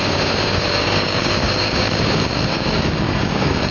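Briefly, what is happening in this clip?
Dirt-track race car engine running hard on track, heard on board, run without its restrictor plate.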